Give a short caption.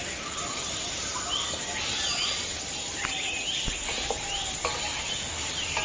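Turtle meat and potatoes sizzling in a metal wok over a wood fire, with a metal spatula scraping and knocking against the pan several times.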